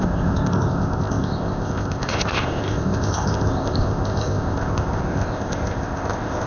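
Alexandrine parakeet feeding, its beak cracking and crunching food: scattered small clicks, with one sharper crack about two seconds in. A steady low background rumble lies underneath.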